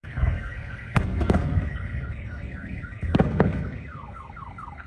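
Fireworks shells bursting with sharp bangs in two close pairs, each followed by a low rumble, over a car alarm that warbles about four times a second and then switches to a run of falling chirps near the end.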